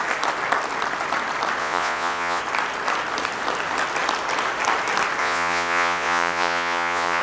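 Audience applauding steadily: many hands clapping at once, with no let-up.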